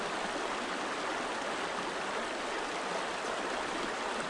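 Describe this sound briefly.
Small rocky stream running steadily over stones in a shallow riffle, a continuous rush of water. Two brief faint clicks come late on.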